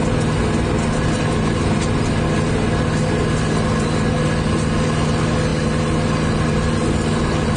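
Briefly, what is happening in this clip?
Zetor 7011 tractor's four-cylinder diesel engine running steadily at an even speed, heard from inside the cab.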